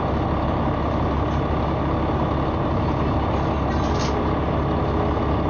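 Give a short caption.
Caterpillar C9 ACERT diesel engine of a 2004 Neoplan AN459 articulated bus, heard from inside the bus, running steadily.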